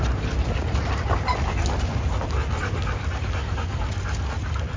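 Several dogs panting, with scattered light clicks.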